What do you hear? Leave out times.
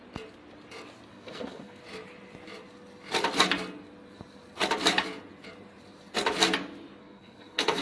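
Automatic snap fastener attaching machine cycling.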